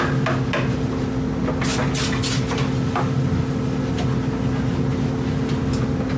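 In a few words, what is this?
spray bottle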